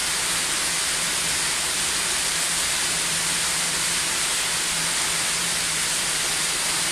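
Steady, even hiss with a faint low hum underneath, unchanging throughout: constant background noise of the enclosure.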